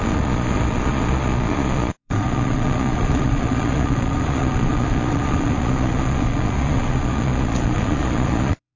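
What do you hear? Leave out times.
Steady engine rumble and hum of an idling diesel motor coach.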